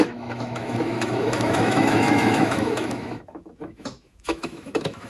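Sewing machine stitching fabric, running for about three seconds as its motor speeds up and then slows to a stop. A few light clicks follow.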